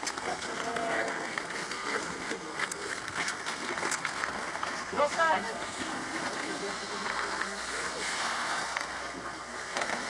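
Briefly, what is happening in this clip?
Players shouting and calling to one another on an outdoor bandy rink, over the steady scrape of skates on ice and occasional sharp clacks of sticks and ball.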